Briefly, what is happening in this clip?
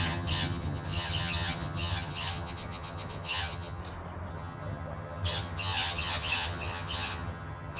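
Birds chirping and chattering in repeated bursts among eucalyptus trees.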